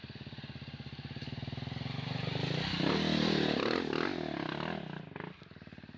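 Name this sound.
dirt bike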